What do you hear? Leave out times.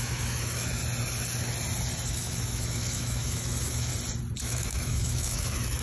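Steady hiss of a garden sprayer wand spraying liquid black mulch colorant onto wood mulch.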